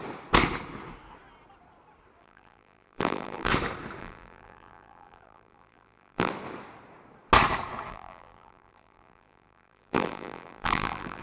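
Aerial firework shells bursting: four pairs of sharp bangs about three seconds apart, each bang trailing off in a fading echo.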